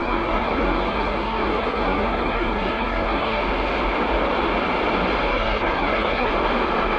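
Freight train wagons rolling steadily past on the adjacent track, a continuous even wheel-on-rail noise.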